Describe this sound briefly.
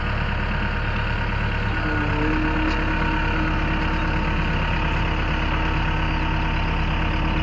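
Caterpillar M313D wheeled excavator's diesel engine running steadily while the boom and bucket are worked and the machine swings.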